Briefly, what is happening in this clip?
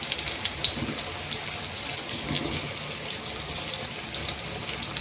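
Ridge gourd fritters (janhi pakoda) deep-frying in hot oil in an aluminium kadai: a steady sizzle full of small crackles and pops.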